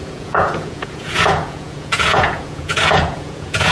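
Chinese cleaver cutting tofu and red onion on a wooden cutting board: five knife strokes, roughly one a second, each ending in a knock of the blade on the board.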